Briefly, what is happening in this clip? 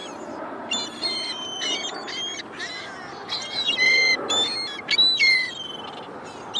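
A flock of gulls calling.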